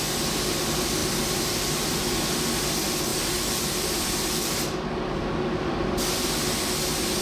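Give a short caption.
Compressed-air paint spray gun hissing steadily as paint is sprayed onto a car body's underside.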